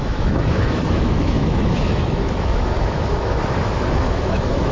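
Wind buffeting the microphone outdoors, a steady low rumble that rises and falls without a break.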